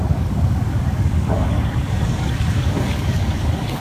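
Outdoor ambience: a low, uneven rumble throughout, with a faint click near the end.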